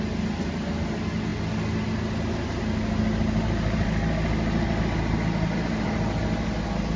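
Car engine idling with a steady low hum.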